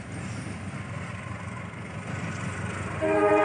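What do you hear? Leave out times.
Passenger train rolling past with a steady rumble and wheel clatter.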